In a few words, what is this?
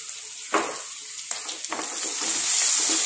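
frying onions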